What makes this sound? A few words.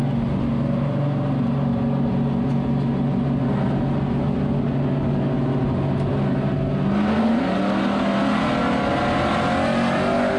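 race truck engine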